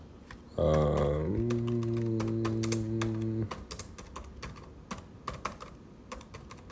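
Typing on a computer keyboard: scattered key clicks throughout. About half a second in, a man's drawn-out, steady filler vocalisation is held for nearly three seconds while he types.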